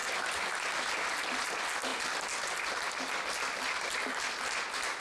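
A large seated audience applauding: many hands clapping in a dense, steady patter.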